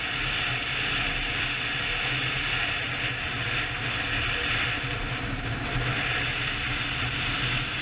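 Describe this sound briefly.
BMW touring motorcycle cruising at road speed: a steady engine hum under tyre noise and wind rushing past the bike-mounted camera.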